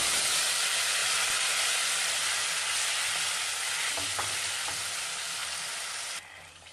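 Mashed bathua and methi greens poured into hot oil tempered with whole dried red chillies in a non-stick kadai and stirred with a wooden spatula. A loud sizzle starts at once and slowly dies down, dropping off sharply near the end, with a few light spatula knocks against the pan.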